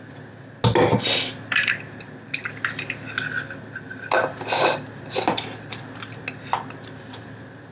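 Knocks and clinks of a blender jar and a drinking tumbler being handled while the tumbler's straw and lid are fitted. The loudest knock comes about half a second in, with more knocks and clatters scattered after it.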